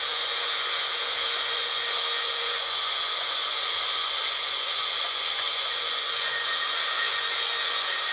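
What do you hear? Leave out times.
Sawmill band saw cutting lengthwise through a teak log, a steady high hiss of the blade in the wood. A few short knocks come through it.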